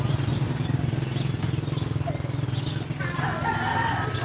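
A rooster crowing once, one long call in the second half, over a steady low hum.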